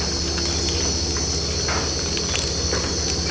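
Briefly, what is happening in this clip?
Rainforest insect chorus.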